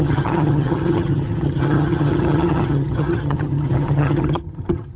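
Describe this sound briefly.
Mountain bike riding along a dirt and gravel trail, heard from a camera on the front fork: loud steady tyre rumble and hum with rattle from the bike, and a faint wavering whine that comes and goes.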